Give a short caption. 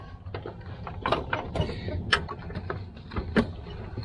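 Metal battery hold-down rod clinking and scraping against the golf cart's steel battery frame as it is worked into its hole: a string of irregular clicks and knocks.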